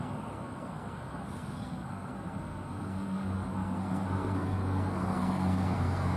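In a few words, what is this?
vehicle engine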